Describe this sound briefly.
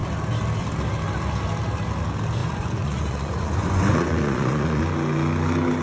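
Monster truck's supercharged V8 engine running loud as the truck drives across the dirt floor.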